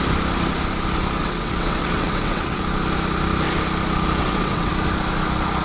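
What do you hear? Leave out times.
Motorcycle engine running steadily at road speed.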